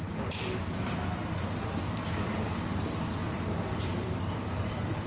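Steady low rumble of background vehicle noise, with a few short clicks and scrapes as a motorcycle's front number plate and its fasteners are handled and fitted.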